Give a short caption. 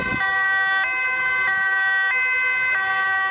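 Sirens of several Dutch emergency vehicles in convoy, overlapping two-tone sirens stepping between pitches, with vehicle engines rising in pitch as they accelerate.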